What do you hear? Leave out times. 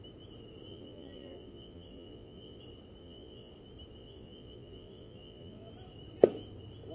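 Steady, high-pitched chirring of night insects.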